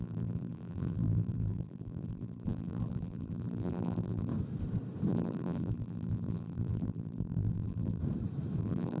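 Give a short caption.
Wind buffeting the microphone of a high-altitude balloon payload's onboard camera: a steady low rumble that rises and falls.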